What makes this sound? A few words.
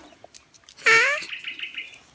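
dog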